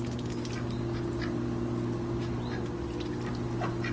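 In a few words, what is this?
duck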